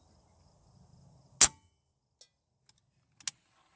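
A single shot from a .177 Benjamin Marauder Gen 1 PCP air rifle: one sharp crack about one and a half seconds in, followed by a fainter click near the end.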